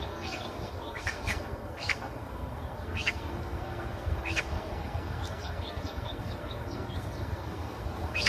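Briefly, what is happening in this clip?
Magpie calls.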